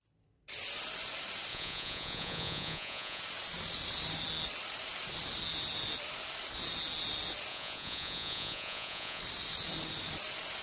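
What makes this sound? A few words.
angle grinder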